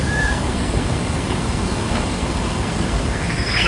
日月大道院, 埔里鎮桃米里 - Bird calls
Bird calls
Zoom H2n MS+XY